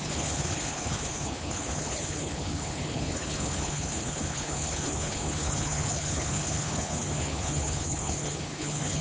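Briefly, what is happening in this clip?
Steady din of industrial sewing machines on a garment factory floor, including a Juki overlock machine gathering a sleeve frill, with a constant low hum. Several short bursts of high hiss come and go.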